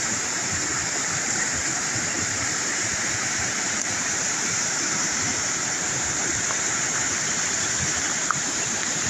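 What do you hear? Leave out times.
Small waterfall rushing white through narrow chutes in layered bedrock.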